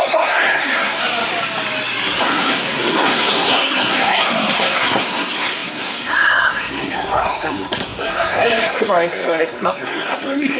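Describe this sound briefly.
Radio-controlled monster trucks racing on a concrete floor, their motors and tyres running under people talking in the background, with a few knocks.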